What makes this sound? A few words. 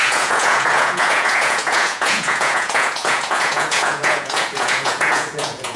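applause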